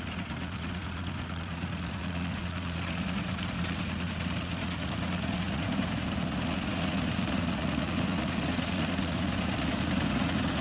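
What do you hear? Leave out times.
Fiat tractor's diesel engine running steadily as it drives a front-mounted reaper through standing wheat, with the noise of the reaper cutting the crop. It grows steadily louder as the tractor comes closer.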